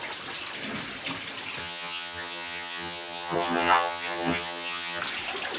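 Steady running and splashing of a shallow river's water.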